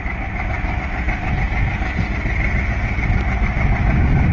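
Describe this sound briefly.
A 16-cylinder ALCO diesel locomotive approaches slowly.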